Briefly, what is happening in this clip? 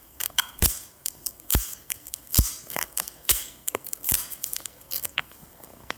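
Short scratching strokes of a hand tool working over an engraved piece of jewellery.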